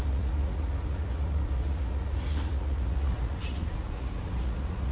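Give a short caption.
Cab-interior sound of an ET122 diesel railcar's Komatsu SA6D140HE-2 engine running with a steady low rumble.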